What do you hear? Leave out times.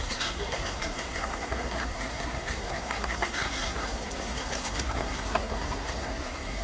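Great spotted woodpecker nestlings begging from the nest hole.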